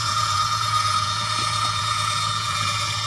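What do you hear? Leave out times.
Automatic geomembrane welding machine running with a steady whine as it crawls along and welds the overlap of two 1 mm geomembrane liner sheets.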